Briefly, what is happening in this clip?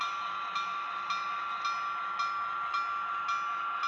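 HO scale model diesel switcher running along the track pulling hopper cars.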